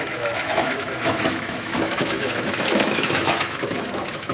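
Boiled eggs and ice cubes clattering and splashing in a steel bowl of ice water, a dense crackle of many small knocks as the eggs are cooled.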